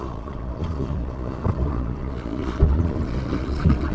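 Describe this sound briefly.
Wind rushing over the microphone out on open water, with irregular low thumps and gusts.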